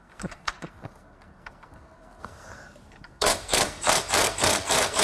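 A few light clicks and knocks of tools being handled, then, about halfway through, a compact cordless impact wrench hammering loudly in short rattling bursts, about three or four a second, as it drives a bolt on the caravan's chassis.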